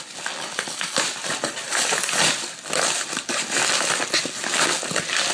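Packaging crinkling and rustling as a package is handled and opened by hand, with a few louder sharp crackles.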